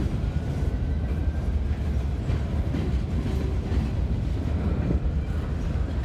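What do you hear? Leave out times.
CSX freight train's hopper cars rolling slowly past: a steady rumble of steel wheels on the rails with a clickety-clack over the rail joints.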